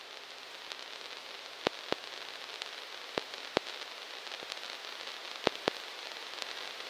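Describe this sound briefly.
Crackling static: a hiss that slowly grows louder, with irregular sharp clicks and pops.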